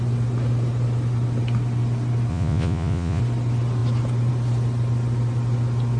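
Steady low mechanical hum, like a motor or appliance running, with a couple of faint clicks about one and a half and two and a half seconds in.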